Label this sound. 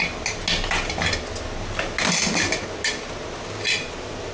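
pressure cooker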